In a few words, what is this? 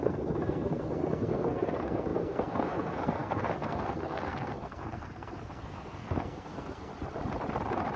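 car wind noise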